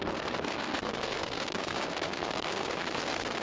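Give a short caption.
Rigid inflatable boat under way: heavy wind on the microphone over the steady running of its Mercury Optimax 200 V6 two-stroke outboard and water rushing along the hull.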